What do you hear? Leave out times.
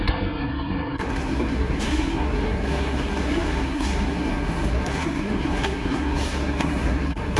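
Diesel engines of heavy forklifts running steadily.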